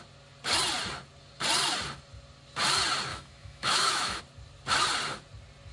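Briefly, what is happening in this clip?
Power drill driving a hole saw into the boat's dash panel.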